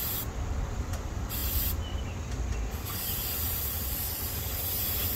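Aerosol can of clear Flex Seal liquid rubber spraying, faint and distant: two short hissing bursts, then a longer one starting about two and a half seconds in.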